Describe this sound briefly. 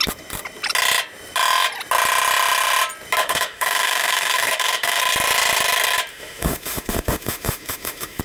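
MIG welder crackling as it welds a steel repair panel onto a car body.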